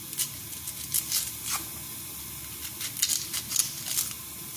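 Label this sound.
frying food, onion peeling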